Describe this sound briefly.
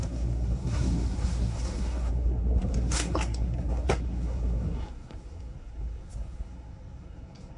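Running rumble of a Mugunghwa-ho passenger train heard from inside the carriage, with a few clicks from the wheels and the car.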